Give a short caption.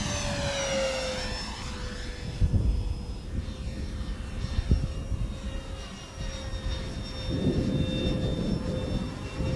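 Electric motor and propeller of an E-Flite 1.2 m P-47 Thunderbolt RC model flying on a 3-cell battery.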